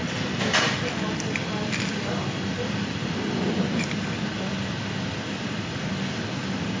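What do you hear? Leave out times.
Busy shop room tone: a steady low hum with background voices that cannot be made out.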